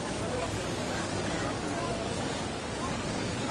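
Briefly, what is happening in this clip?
A steady rush of water from the Prometheus fountain's jets.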